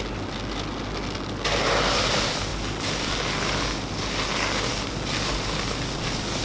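Thick hot-process liquid soap paste being stirred by hand in a ceramic pot. From about one and a half seconds in it gives a squishing, scraping noise in repeated strokes; before that there is only a steady low hiss.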